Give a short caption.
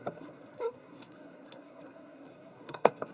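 Close-miked chewing of crisp curly lettuce.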